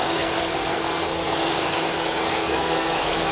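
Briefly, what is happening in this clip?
Two Norfolk Southern SD40-E diesel-electric locomotives, with EMD 16-cylinder two-stroke engines, working as they approach and pass at the head of a loaded coal train. It is a steady engine drone with a high-pitched whine over it.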